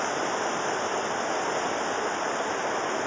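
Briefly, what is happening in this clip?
A rocky creek rushing over stones in shallow white-water rapids: a steady, unbroken rush of water.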